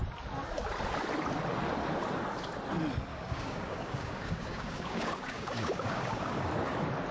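Water splashing and fish thrashing as a gill net heavy with catch is hauled and shaken beside an outrigger boat, with wind buffeting the microphone.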